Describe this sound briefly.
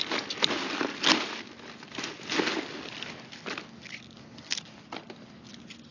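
Brussels sprout leaves being snapped off the stalk by hand, pulled from the side in quick snaps. It makes a fast, irregular run of sharp cracks and crackles with leafy rustling between them.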